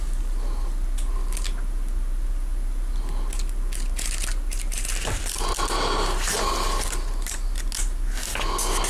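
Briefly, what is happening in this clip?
A thin paper instruction booklet being opened and leafed through by hand: a scattered run of small paper flicks, rustles and soft swishes of turning pages.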